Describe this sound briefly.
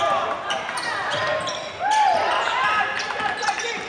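Basketball game sounds in a large gym: a ball being dribbled on the hardwood floor, with players and spectators calling out.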